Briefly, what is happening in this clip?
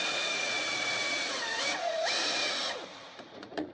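Pneumatic air ratchet on a 17 mm deep socket and wobble extension running out the starter's lower mounting bolt.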